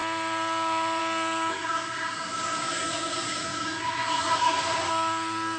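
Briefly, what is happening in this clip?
Gas hedge trimmer's small two-stroke engine running at high throttle.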